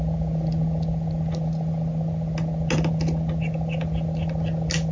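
Light clicks of a precision screwdriver and small metal parts as a tiny logic-board screw is driven into an iPhone 11, with a sharper click about three seconds in and a quick run of clicks near the end, over a faint steady hum.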